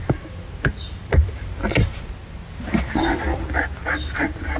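A screwdriver working in a carburetor body, making a few light metallic clicks (the loudest about two seconds in) with faint scraping and handling between them.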